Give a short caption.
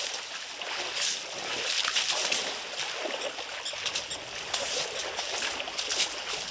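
African elephants splashing water and mud with their trunks in shallow water: a continuous run of irregular splashes and splatters.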